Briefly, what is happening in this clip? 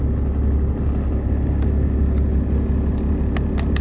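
City transit bus heard from inside on a ride.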